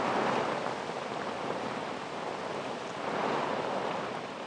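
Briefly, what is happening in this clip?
Heavy rain with small hail coming down hard on bare ground and grass.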